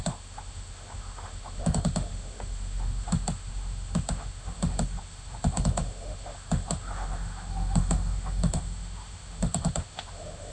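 Computer mouse clicking at irregular intervals, often in quick pairs, as polygon vertices are placed, over a low steady hum.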